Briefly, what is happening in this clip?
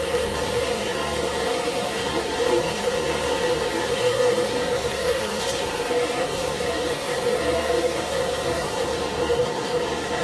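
Steady drone of a purse seiner's engines and deck machinery running, with a strong, even hum and a few light knocks here and there.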